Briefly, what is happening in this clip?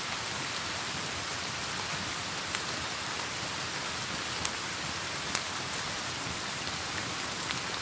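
Steady rain hiss mixed with a crackling wood fire, with a few sharp pops standing out at irregular moments.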